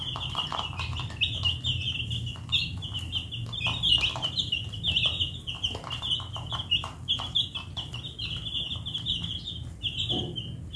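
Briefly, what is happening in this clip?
A flock of baby chicks peeping continuously in a dense, high-pitched chorus of short overlapping cheeps, with scattered light clicks.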